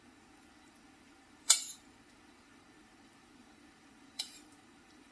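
A metal spoon clinking against the dishes while curry is served: one sharp clink about one and a half seconds in and a fainter one near the end, over a low steady hum.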